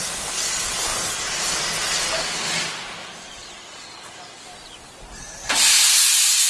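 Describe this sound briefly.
Industrial saddle-tank steam locomotive No. 3 (Agecroft No. 3) hissing steam.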